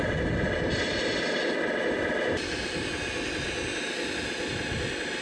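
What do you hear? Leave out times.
Hydraulic pump whine of a 1/12-scale Earth Digger 4200XL RC excavator, an electric-driven pump powering its tracks and arm.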